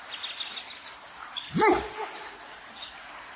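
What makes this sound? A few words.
dog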